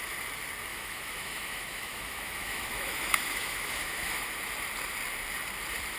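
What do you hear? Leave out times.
Steady rush of whitewater rapids around an inflatable raft.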